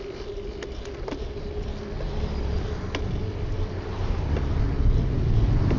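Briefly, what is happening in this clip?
Ride noise picked up by a bike-mounted camera: steady wind and road rumble with a faint steady whine and small knocks from bumps.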